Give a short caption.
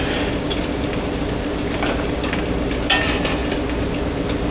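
Flounder sizzling faintly in butter in a stainless steel frying pan while it is stirred and scraped.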